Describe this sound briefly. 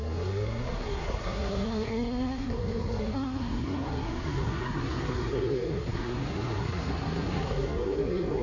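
Kawasaki Ninja ZX-6R sport bike engine accelerating hard from a standstill.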